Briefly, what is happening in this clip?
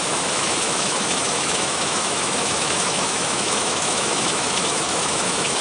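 Heavy rain falling steadily: a dense, even hiss, strongest in the high range, with faint scattered drop ticks.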